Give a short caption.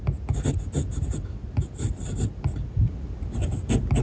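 Kaweco Special mechanical pencil lead scratching on paper in short strokes as Japanese kana are written by hand.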